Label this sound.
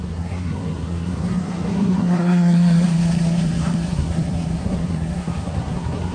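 engine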